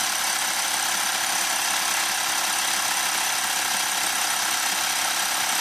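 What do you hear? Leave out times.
Small portable electric air compressor running steadily, supplying a model single-cylinder twin-valve steam engine that runs on its compressed air. The result is an even mechanical hum.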